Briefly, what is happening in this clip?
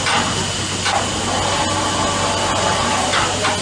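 Steady hiss of steam from anchovy-boiling vats, with a handful of sharp wooden clacks as stacked wooden drying trays knock together.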